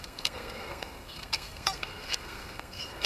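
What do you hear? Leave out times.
Knife whittling the wooden bow-drill spindle, short irregular shaving cuts and scrapes. The spindle's top end is being pointed to cut friction where it was smoking in the handhold.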